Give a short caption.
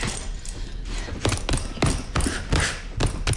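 Gloved punches and kicks hitting a heavy punching bag in quick, irregular thuds, over a low steady hum.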